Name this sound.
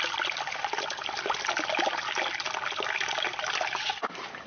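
trickling water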